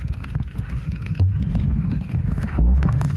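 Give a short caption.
Muffled underwater sound from a camera held below the surface while snorkeling: a steady low rumble of moving water with gurgling and scattered faint crackles.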